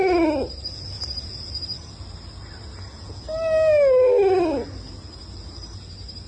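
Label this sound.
animal call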